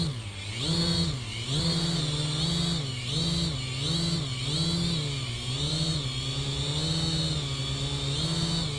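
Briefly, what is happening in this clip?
Kaideng K70C quadcopter's motors and propellers spinning up and whining, heard up close from a GoPro mounted on the drone. As it lifts off.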